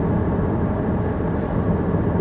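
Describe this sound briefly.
Steady road and engine noise of a car driving at highway speed, heard from inside the cabin through a dash camera's microphone, with a few faint clicks.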